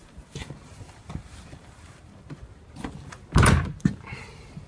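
Stable door banging shut about three and a half seconds in, followed by a couple of lighter knocks; faint scattered knocks before it.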